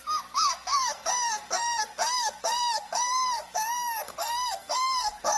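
Small long-haired dog whimpering in a quick, even run of short rising-and-falling cries, about two to three a second, ending on a longer falling whine.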